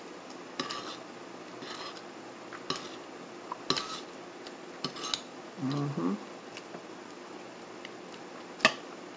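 A metal fork clinking and scraping against a plate while eating, in scattered sharp clicks at irregular intervals. The loudest clink comes about eight and a half seconds in.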